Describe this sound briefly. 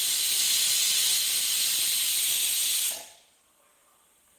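Stainless-steel pressure cooker on a gas burner letting off its whistle.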